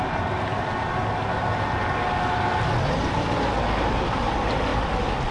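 Boat engine running at low speed, a steady rumble with a faint steady hum above it.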